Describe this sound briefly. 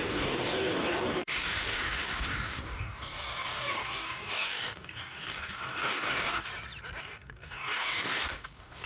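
Radio-controlled Axial Wraith rock crawler's electric motor and gears whining as it drives over rock.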